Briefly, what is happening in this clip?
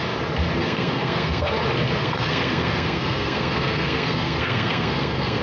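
Steady hiss with a faint hum from an old 1930s film soundtrack, with a few faint rustles and ticks.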